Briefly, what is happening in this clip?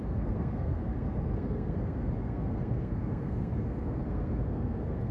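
Car driving at steady speed on a sealed road, heard from inside the cabin: an even, low road-and-engine rumble.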